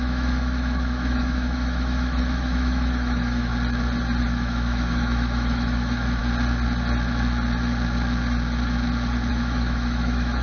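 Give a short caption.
A Spitfire's V12 piston engine running loudly and steadily, heard from inside the cockpit.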